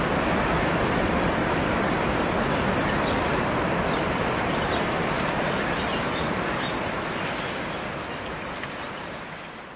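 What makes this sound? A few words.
surf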